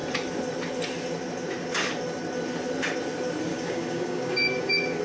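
Electric train running, heard from on board: a steady hum with a few sharp clicks, and a motor whine rising slowly in pitch in the second half as it picks up speed. Two short high beeps sound near the end.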